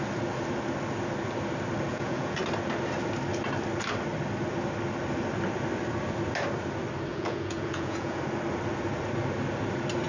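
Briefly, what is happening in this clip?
A steady kitchen hum, one constant tone over even noise, with a few light clinks and taps of utensils against cookware.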